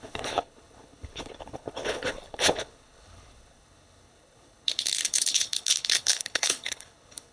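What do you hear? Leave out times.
Rustles and light knocks as paper booklets and the cardboard box are handled.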